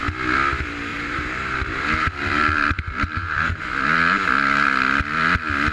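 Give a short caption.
2004 Honda CRF250R's single-cylinder four-stroke engine under riding load, its pitch climbing and dropping again and again as the throttle is opened and shut through the turns and gear changes. Frequent brief knocks and buffets run through it.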